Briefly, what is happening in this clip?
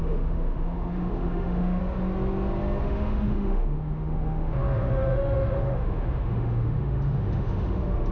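Turbocharged car engine heard from inside the car at speed on a race circuit, its note stepping up and down with throttle and gear changes.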